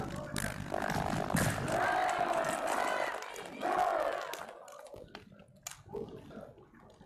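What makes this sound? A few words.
voices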